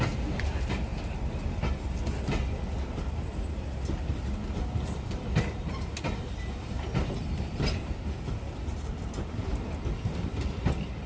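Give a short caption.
Diesel-hauled train running on the line, with a low steady rumble.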